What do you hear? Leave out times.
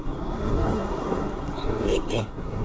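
KTM RC 200's single-cylinder engine running under way, its pitch rising as it pulls away, over steady road noise. Several short horn honks come from traffic along the way.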